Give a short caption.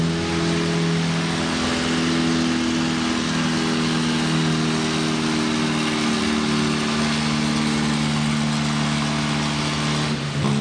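Antique tractor engine running hard under load as it pulls a weight-transfer sled, its note holding steady.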